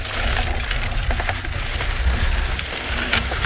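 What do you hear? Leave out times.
Drop-bar mountain bike riding a rocky dirt trail: tyres crunching over rock and gravel, with scattered clicks and knocks from the bike over bumps and a heavy wind rumble on the microphone.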